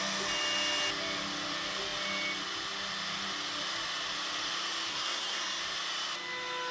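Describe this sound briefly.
Router motor on a sliding jig machine running with its straight bit cutting into a hardwood workpiece.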